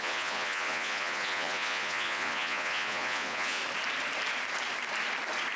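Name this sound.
applause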